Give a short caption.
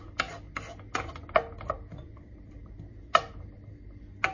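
Wooden spatula knocking and scraping against a nonstick wok while stirring diced onions in a sauté.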